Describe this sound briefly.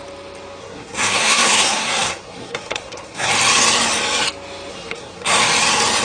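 Folding-knife blade drawn across the 400 face of a four-sided diamond sharpening block.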